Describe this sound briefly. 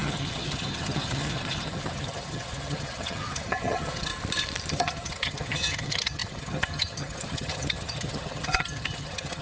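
Garlic slices frying in oil in an iron frying pan.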